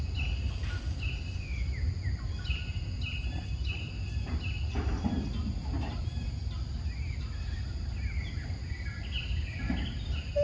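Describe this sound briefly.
Forest ambience: a steady high insect drone under repeated bouts of quick, trilled chirping.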